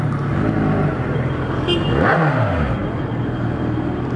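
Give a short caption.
Kawasaki Z1000's inline-four on an open exhaust (just the pipe, no silencer) accelerating through the gears. Its pitch climbs and drops sharply at each shift.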